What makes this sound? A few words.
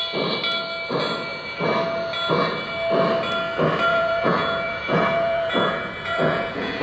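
model train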